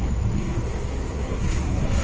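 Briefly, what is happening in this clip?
Running noise of a passenger vehicle heard from inside while riding.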